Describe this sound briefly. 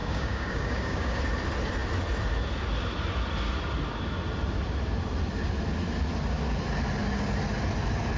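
Trains rolling past close by on the tracks alongside, their wheels and cars rumbling and clattering.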